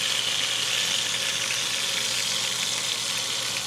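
Butter and chicken juices sizzling steadily in an enamelled Dutch oven as the seared chicken thighs are lifted out, with a range-hood vent fan humming underneath.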